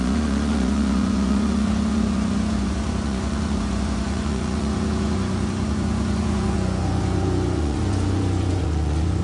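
Freshly swapped-in 3.2-litre V6 engine in a Ram ProMaster running at idle on its first start after the swap. The engine note is steady, with its pitch shifting slightly a few times.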